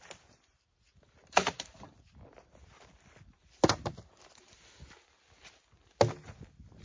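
Dead wood being broken and tossed down while gathering firewood in snow: three sharp cracks, a little over two seconds apart, with quieter rustling between.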